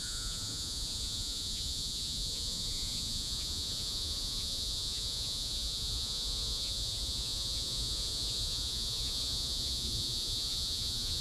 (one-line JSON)
{"title": "Ln., Sec., Guoji Rd., Taoyuan Dist. - Cicadas and Birds sound", "date": "2017-07-05 16:57:00", "description": "Cicadas and birds, In the square of the temple", "latitude": "24.97", "longitude": "121.29", "altitude": "118", "timezone": "Asia/Taipei"}